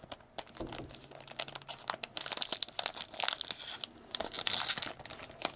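The plastic wrapper of a Topps Chrome baseball card pack crinkling and tearing as it is opened by hand, a run of sharp crackles that grows denser about halfway through and again near the end.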